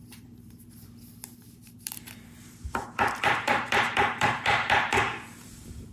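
A sleeved trading card going into a rigid plastic top loader: a few light clicks, then about nine quick, sharp taps on the table, roughly four a second.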